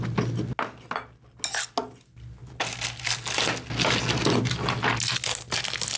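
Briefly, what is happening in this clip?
Close-miked eating: chewing of braised kimchi and pork belly, with a wooden spoon knocking and scraping against the stew bowl, over a low steady hum.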